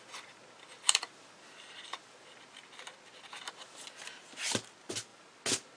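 Die-cut cardstock and paper being handled: scattered light rustles and short crisp clicks, a few louder ones in the last two seconds.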